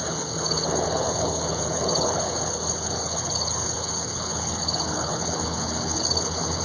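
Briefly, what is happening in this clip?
Crickets trilling steadily at a high pitch.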